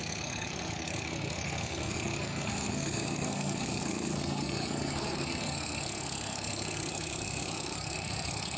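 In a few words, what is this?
motor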